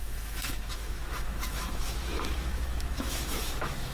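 Hands pressing two hollow clay forms together at a joint filled with slip, with faint rubbing and a few small clicks and squelches as the slip is squeezed out of the seam. A steady low hum runs underneath.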